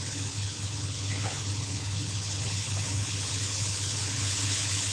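Silkworm pupae and chopped scallions sizzling in a hot oiled wok as they are stir-fried and tossed with a wooden spatula, the hiss growing stronger in the second half, over a steady low hum.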